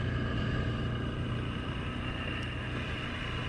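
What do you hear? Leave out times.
Suzuki KingQuad 750 ATV's single-cylinder engine running steadily while riding along a dirt trail, with a couple of small knocks from bumps along the way.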